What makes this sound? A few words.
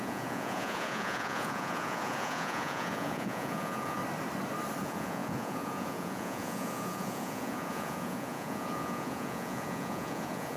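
reversing alarm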